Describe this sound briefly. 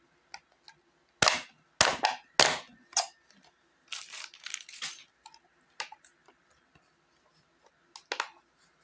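Scissors snipping through a hard plastic bottle coin bank: a run of sharp, irregular snaps and crackles of the plastic, with a couple of longer crinkling stretches and coins clinking inside.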